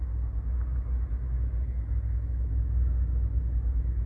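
Heavy truck diesel engine idling: a steady, even low rumble.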